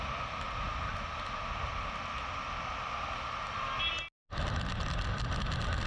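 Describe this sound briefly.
Wind rush on the microphone of a motorcycle riding at speed on a wet highway, over the engine's steady drone and the hiss of tyres on the wet road.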